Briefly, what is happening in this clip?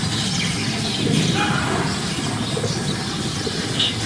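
Birds chirping.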